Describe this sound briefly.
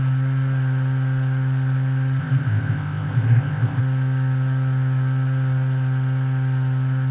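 Electric motor and propeller of a Reely Phönix RC plane running steadily in flight, heard from the camera mounted in its cockpit.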